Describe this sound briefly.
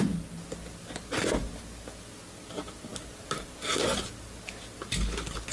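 Packing tape on a cardboard shipping carton being slit and torn open.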